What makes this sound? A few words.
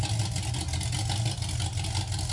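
car engine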